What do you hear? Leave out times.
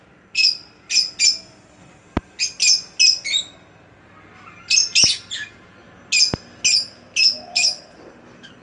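Pet lovebirds calling.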